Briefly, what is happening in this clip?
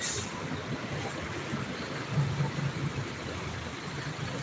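Steady roadside traffic noise from a busy multi-lane city road, with cars and motorbikes passing.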